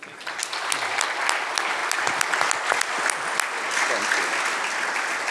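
Audience applauding, with one person's sharp, close claps standing out at about three a second for the first few seconds. The applause dies down near the end.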